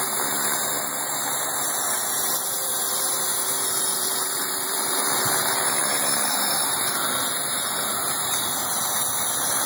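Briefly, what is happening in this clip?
Align T-REX 450 Sport electric RC helicopter hovering, a steady whine of its electric motor and spinning rotor blades.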